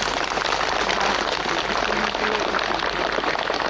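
A crowd applauding: dense, steady clapping from many hands.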